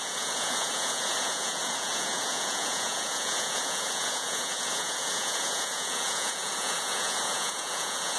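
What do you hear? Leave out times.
Small woodland waterfall cascading down over rocks: a steady, unbroken rush of water.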